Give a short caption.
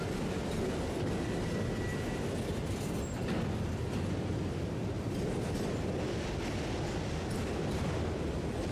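Freight train cars rolling past at close range: a steady loud rumble with clattering wheels, scattered clanks, and brief faint wheel squeals.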